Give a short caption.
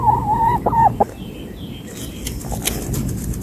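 A chicken clucking.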